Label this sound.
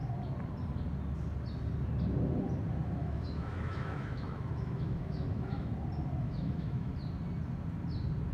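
bird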